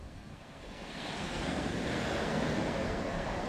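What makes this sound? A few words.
ocean waves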